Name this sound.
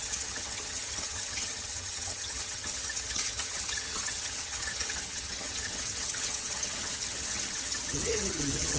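frying eggs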